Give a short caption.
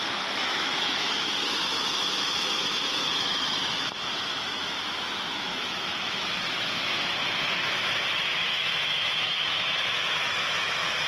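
Jaw crusher and its stone-crushing plant running: a steady, loud mechanical noise of machinery and rock being crushed, with no separate knocks standing out.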